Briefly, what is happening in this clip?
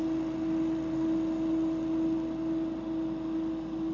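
Billy Goat P2000 stand-on leaf blower running steadily: one constant tone over a rushing hiss of air and engine.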